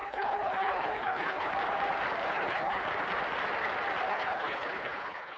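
Audience applauding on an old film soundtrack, steady at first, then fading out near the end.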